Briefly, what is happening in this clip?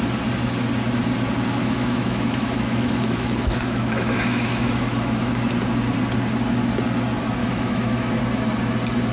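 Steady mechanical hum.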